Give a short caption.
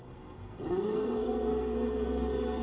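A few sharp knocks over a low steady hum.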